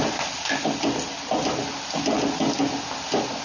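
Cornflour-coated cauliflower florets deep-frying in hot oil in a steel kadai, sizzling with many small crackles. A slotted steel spatula stirs and scrapes against the pan.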